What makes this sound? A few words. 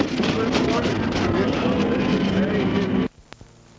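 voice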